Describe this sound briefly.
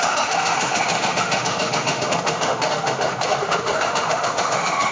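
IZh Planeta Sport motorcycle's single-cylinder two-stroke engine idling steadily, its rapid exhaust pulses running on without a break.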